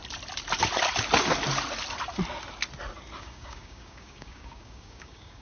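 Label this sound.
dog splashing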